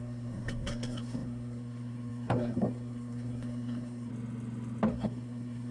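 Glassware and bag contents being handled: a few light clicks, then two sharp clinking knocks about two and a half seconds apart, over a steady low hum.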